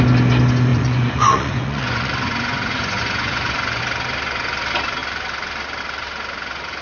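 Mobile crane's diesel engine held at high revs under load during a lift, its note steady for about a second and a half, then dropping away and fading out over the next few seconds. A faint steady high whine stays underneath.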